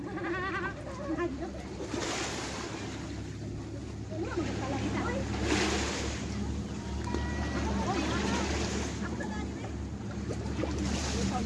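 Sea water sloshing and splashing close to the camera in several swells, over a steady low hum, with faint voices of people in the water.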